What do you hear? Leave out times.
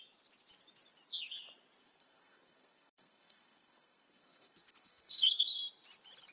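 Asian glossy starlings calling.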